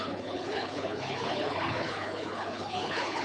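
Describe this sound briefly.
Crowd of children and young people chattering and calling out all at once, many voices overlapping without a break.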